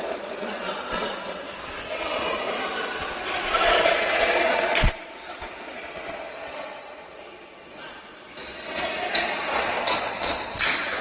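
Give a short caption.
Players' and referees' voices echoing in a sports hall during a stoppage in play, with a few sharp bounces of a basketball on the wooden floor.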